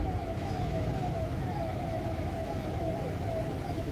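Vehicle siren sounding a fast repeating wail, each sweep falling in pitch, about two a second. It cuts out near the end, over a steady low rumble.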